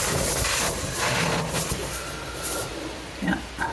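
Cotton quilt top rustling as it is handled and turned over, in irregular bursts that fade out after the first second or two.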